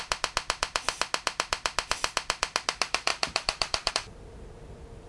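Homemade TEA nitrogen laser firing: a rapid, even train of sharp electrical discharge snaps, about ten a second, that stops suddenly about three and a half seconds in, leaving a faint steady hum.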